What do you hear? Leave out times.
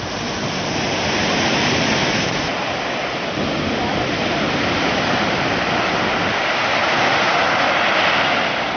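Sea surf breaking on a sandy beach.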